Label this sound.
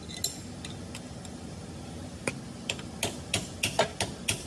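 ratchet wrench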